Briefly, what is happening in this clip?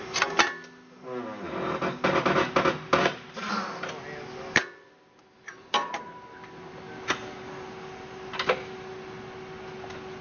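Automated assembly-line machinery running.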